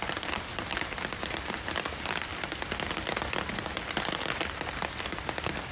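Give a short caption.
Steady rain falling, a dense patter of drops hitting surfaces. No kookaburra call is heard.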